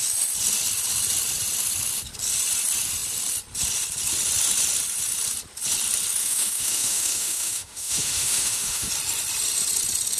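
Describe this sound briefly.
Wood lathe spinning a glued-up wooden blank while a turning tool shaves it.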